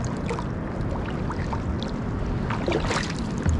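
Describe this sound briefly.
Sea kayak being paddled: paddle strokes splashing and dripping over a steady wash of water, with a few louder splashes.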